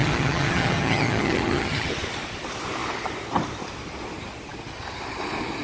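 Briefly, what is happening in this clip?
Sea waves breaking and washing up on a beach.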